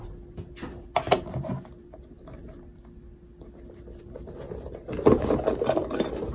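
A plastic yogurt tub and spoon being handled and packed into a leather handbag: a few light knocks and clicks, then a spell of rustling and scraping near the end as hands work inside the bag.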